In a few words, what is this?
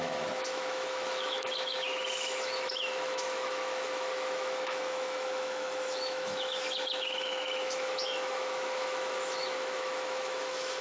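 dog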